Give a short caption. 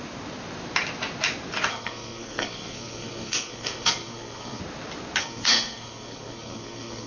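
Metal clicks of a wheellock pistol's lock being worked by hand.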